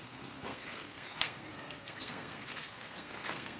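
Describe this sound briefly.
Hummingbirds at a feeder giving rapid, high-pitched chips and squeaky twittering throughout, over a thin steady high whine.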